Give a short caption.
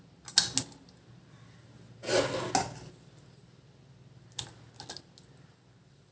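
A metal ladle clinking lightly against a steel pot and a stainless-steel bowl while drumstick dal is served.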